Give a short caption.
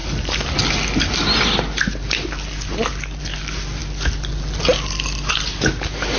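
Close-miked mouth sounds of biting and gnawing on a giant unicorn gummy candy, a run of irregular wet clicks and sticky smacks as teeth and tongue work at the hard, rubbery gummy.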